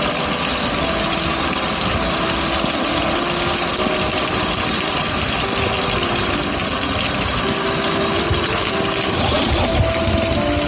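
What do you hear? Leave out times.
Water from a garden hose with a hose-end soap sprayer, hissing steadily as it splashes onto a gas grill's metal lid and panels.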